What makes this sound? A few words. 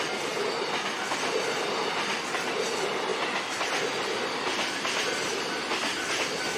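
freight train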